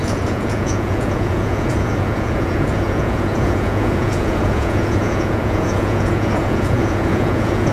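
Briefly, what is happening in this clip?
Loud, steady rumbling noise with a constant low hum beneath it, unchanging throughout, with no speech.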